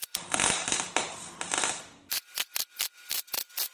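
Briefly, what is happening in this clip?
MIG welder arc crackling as it welds the new steel front panel to the car's body.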